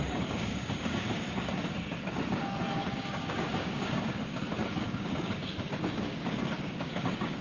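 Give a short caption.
HGMU-30R diesel locomotive passing.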